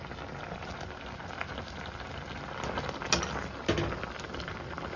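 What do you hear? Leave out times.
A pot of salted water at a steady boil, bubbling with a dense hiss and many small pops and crackles.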